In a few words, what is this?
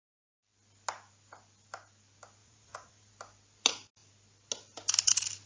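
footsteps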